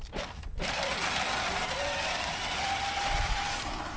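Electric drive motors of a John Deere battery-powered ride-on toy whirring steadily under the kids' weight, with a faint thin whine in the second half. The sound dips out briefly at the very start.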